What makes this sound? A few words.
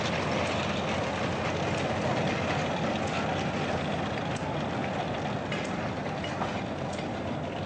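miniature train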